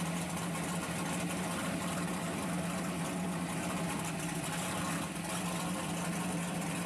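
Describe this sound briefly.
1966 Chevrolet Chevelle SS drag car's V8 engine idling steadily as the car creeps along at walking pace.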